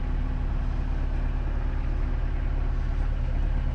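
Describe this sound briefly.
Elddis 320 motorhome's engine idling steadily, heard from inside the vehicle's living area and cab.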